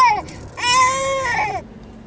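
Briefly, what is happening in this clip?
A baby crying.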